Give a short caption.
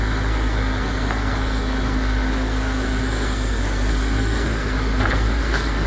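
Terex backhoe loader's diesel engine running steadily as the backhoe digs and lifts a bucket of soil.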